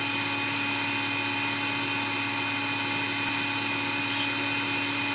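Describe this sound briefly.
Steady electrical hum with a high whine of several constant tones, unchanging throughout, from powered-up cockpit equipment while the engine is stopped.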